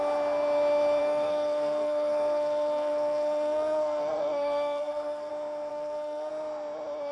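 Football commentator's drawn-out goal cry: one long 'gooool' held at a steady pitch, wavering slightly about halfway through and again near the end, over stadium crowd noise.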